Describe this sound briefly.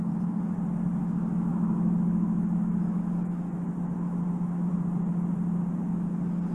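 Bow-mounted electric trolling motor running with a steady, even hum.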